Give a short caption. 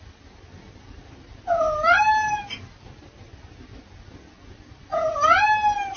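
Domestic cat meowing.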